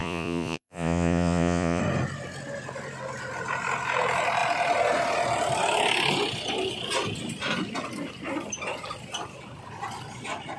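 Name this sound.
diesel engine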